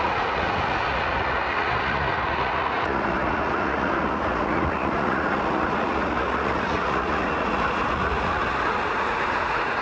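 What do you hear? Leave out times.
Gulfstream G650ER business jet taxiing, its two rear-mounted Rolls-Royce BR725 turbofans running with a steady, loud jet noise.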